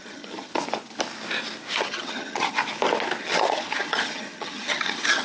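A small cardboard box being opened by hand and its paper inserts pulled out: irregular rustling, scraping and small clicks of cardboard and paper.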